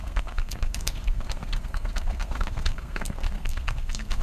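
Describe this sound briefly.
Close-up eating sounds: chewing and crunching with many small, irregular clicks and taps throughout.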